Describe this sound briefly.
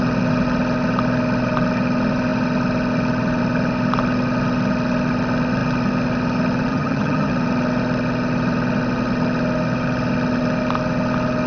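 Piper PA-46-350P Malibu Mirage's turbocharged six-cylinder Lycoming piston engine and propeller droning steadily, heard inside the cockpit during the climb after takeoff.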